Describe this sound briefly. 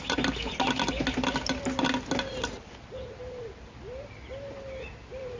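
Rain pattering close by in dense, quick drops, over a steady low hum.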